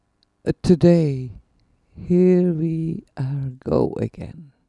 Sound effects > Human sounds and actions
For free. I think i could do this.